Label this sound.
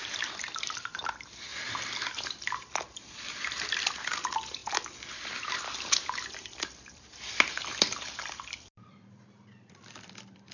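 floral foam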